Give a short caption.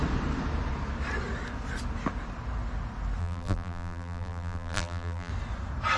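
Burpees on an asphalt driveway.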